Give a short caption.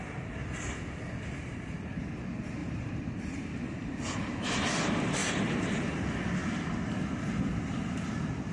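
CSX freight cars rolling past slowly during switching, a steady rumble of wheels on rail.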